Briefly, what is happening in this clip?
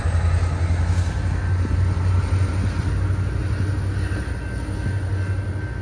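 VIA Rail F40PH diesel locomotives with EMD two-stroke engines running with a steady low hum as the passenger train pulls away, slowly fading.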